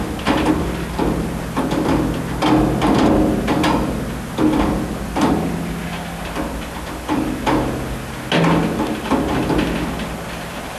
Soundscapes > Nature
Rain. Drip on window. Street
Drip, Rain, Street